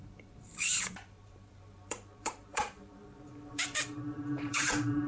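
A few sharp clicks and short hissing bursts over near-quiet, then a low steady hum comes in past the middle, with a couple of louder bursts near the end.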